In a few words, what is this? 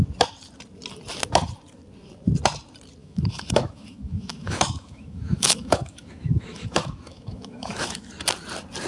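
axe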